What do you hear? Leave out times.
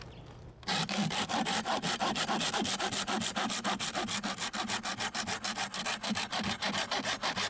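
Stedi folding pruning saw with a straight blade cutting through a dead, dry aspen branch.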